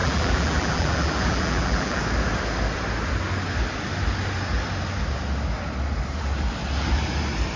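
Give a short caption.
Sea surf washing onto a beach, a steady rush, with wind rumbling on the microphone.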